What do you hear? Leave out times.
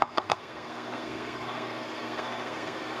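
Electric stand mixer running steadily at low speed, its beater turning through thick cake batter while flour is added gradually.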